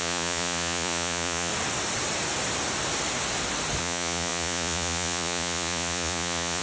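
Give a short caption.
Waterfall: water falling in a steady, even rush.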